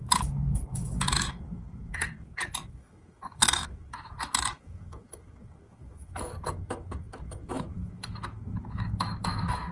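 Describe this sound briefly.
Hands assembling a plastic tire mold: plastic parts knocking together, and steel bolts, washers and wing nuts clinking as they are dropped on and handled. The result is a series of irregular clicks and taps.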